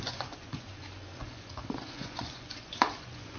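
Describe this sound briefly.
A husky chewing and biting at a rotisserie chicken.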